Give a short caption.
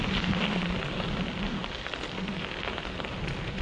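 Bicycle tyres rolling over a dirt and gravel trail: a continuous crackling crunch, with a low hum underneath that wavers in pitch.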